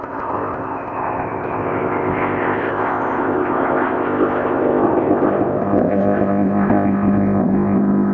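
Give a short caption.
Jet roar from the Blue Impulse's Kawasaki T-4 twin-turbofan jet trainers flying by.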